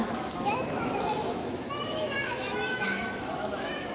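Young children shouting and squealing at play, with high voices rising and falling, loudest in the second half, over steady background noise of a large indoor hall.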